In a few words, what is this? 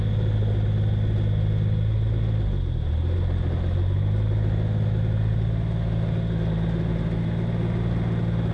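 vehicle engine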